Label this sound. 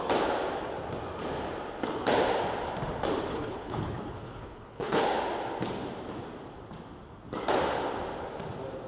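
squash ball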